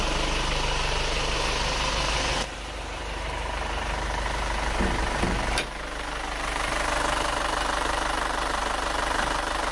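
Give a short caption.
Isuzu Panther pickup's freshly overhauled diesel engine idling with a steady clatter.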